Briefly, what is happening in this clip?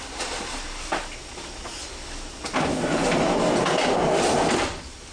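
Off-camera kitchen handling noise.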